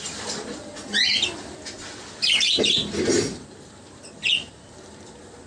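Budgerigars chirping: a few short, sweeping chirps, one about half a second in, a loud cluster around the middle and another near the end.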